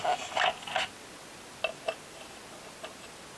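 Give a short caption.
Small metal parts of a four-cylinder engine model kit clicking and clinking as they are handled: valve-spring assemblies fitted into the metal cylinder head and valves lifted from a plastic tray.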